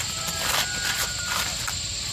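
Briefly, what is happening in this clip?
Steady high-pitched insect drone, with scattered short rustles and clicks of someone moving and handling things close by.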